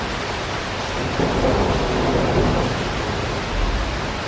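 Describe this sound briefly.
Steady rain during a thunderstorm.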